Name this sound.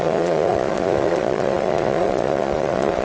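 electrical hum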